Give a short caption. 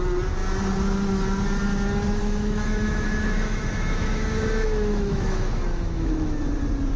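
Rotax Max 125cc two-stroke kart engine, heard onboard, with a low rumble underneath.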